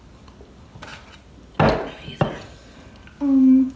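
An aluminium soda can set down on the table with one sharp knock, followed by a second lighter knock about half a second later. Near the end, a short hummed "mm".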